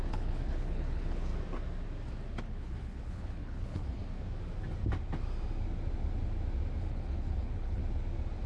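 Steady low rumble with a few light clicks and one sharper click about five seconds in.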